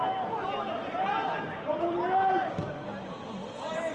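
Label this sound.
crowd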